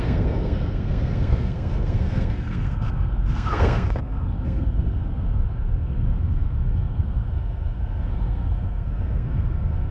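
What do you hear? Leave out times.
Wind rushing and buffeting over a helmet-mounted 360 camera's microphone during a fast speed-riding descent, a steady low rumble.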